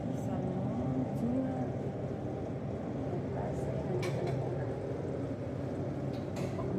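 Dining-room hubbub of background voices over a steady low hum, with a few sharp clinks of dishes and cutlery scattered through it.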